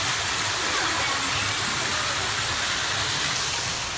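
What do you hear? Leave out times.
Waterfall pouring steadily into a pool: a continuous, even rush of splashing water.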